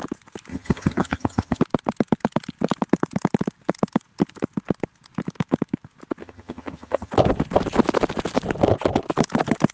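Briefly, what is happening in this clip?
A snow shovel crunching into packed snow, a quick run of short crunches.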